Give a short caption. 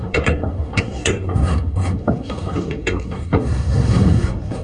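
A rubber belt being worked by hand onto the metal pulleys and idler arm of a Craftsman riding mower: scattered clicks, knocks and rubbing of belt on metal.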